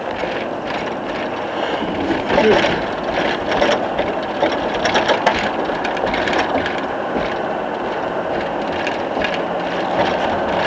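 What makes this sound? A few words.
vehicle interior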